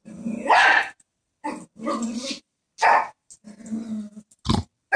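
Chihuahua barking in a run of about six short, separate barks at a stuffed toy horse, the barking of a small dog that is wary of the toy.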